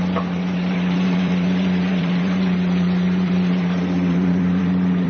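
Ship's machinery giving a steady hum at one low, unchanging pitch.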